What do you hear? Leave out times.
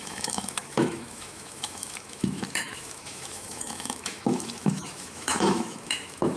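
Steel spoon stirring well-fermented, risen appam batter in a stainless steel pot, with irregular clinks and knocks of metal against the pot's side.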